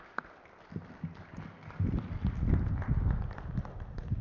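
Audience applauding a speaker's welcome, with louder low knocks close to the microphone in the second half.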